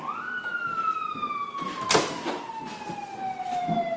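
An emergency vehicle siren wailing: one quick rise in pitch, then a slow, steady fall. A sharp knock sounds about two seconds in.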